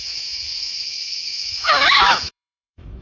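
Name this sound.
insects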